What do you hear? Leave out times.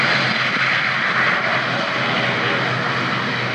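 ATR 72-600 turboprop taxiing past at close range, its two Pratt & Whitney PW127 engines and six-bladed propellers running at taxi power.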